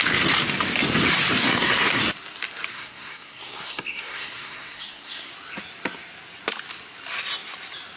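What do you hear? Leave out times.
A large knife chopping into the husk of a young green coconut.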